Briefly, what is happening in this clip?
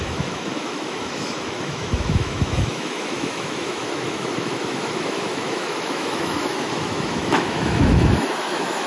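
Steady wash of ocean surf with wind buffeting the microphone in gusts.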